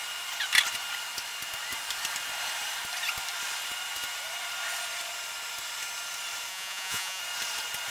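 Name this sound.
epoxy spreader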